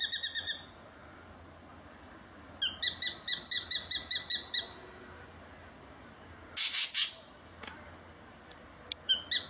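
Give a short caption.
Drongo calling.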